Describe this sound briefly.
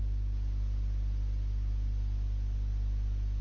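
Steady low hum with several overtones that holds unchanged throughout, over faint room hiss.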